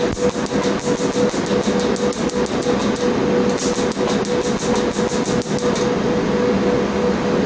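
Q-switched Nd:YAG tattoo-removal laser handpiece firing rapid, evenly spaced snapping pulses against skin, over a steady machine hum. The pulses pause briefly a little past three seconds in, resume, and stop about six seconds in.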